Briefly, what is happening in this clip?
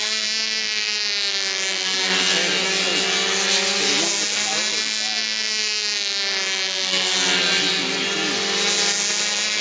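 Small two-stroke glow engine (OS .25 LA) of a Brodak Ringmaster control-line model plane running at full throttle as it circles the pilot.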